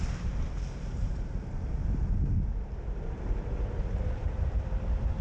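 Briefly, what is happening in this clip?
Wind buffeting the microphone of a camera mounted outside a moving car, over the low rumble of the car driving.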